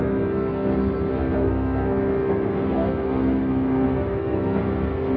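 Steady outdoor street noise: a constant low hum that comes and goes, mixed with indistinct chatter of voices.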